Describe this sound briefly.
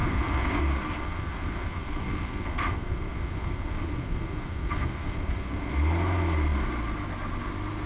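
Turbocharged 1.8-litre 20-valve four-cylinder of an Audi Quattro drag car idling, heard inside the cabin.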